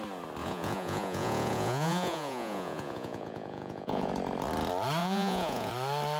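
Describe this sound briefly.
Husqvarna Rancher 450 two-stroke chainsaw cutting into a tree trunk, its engine revving up and dropping back again and again.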